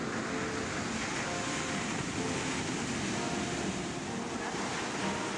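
Ocean surf: waves breaking and washing toward the shore, a steady rushing noise with no single crash standing out.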